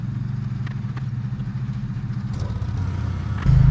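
Small engine of a walk-behind sickle-bar mower running steadily, faint and low. Near the end a louder, closer engine hum comes in.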